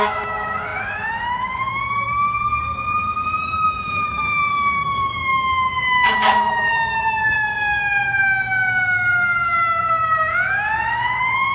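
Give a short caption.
Fire apparatus siren wailing. The tone climbs quickly.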